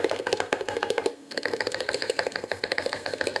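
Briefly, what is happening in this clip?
Fast typing on a Rama Works U80-A Seq2 mechanical keyboard with a brass plate, lightly lubed InfinityKey Cow switches, ePBT keycaps and PE foam and tape mods: a dense stream of keystrokes.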